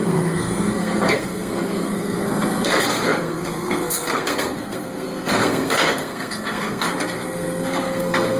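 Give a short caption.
New Holland L170 skid steer's diesel engine running steadily under load as its grapple fork tears into a fallen tree and a wooden barn frame.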